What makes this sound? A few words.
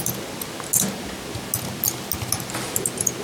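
keyboard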